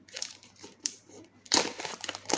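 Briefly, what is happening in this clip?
Plastic shrink wrap being picked at, torn and peeled off a cardboard box by hand.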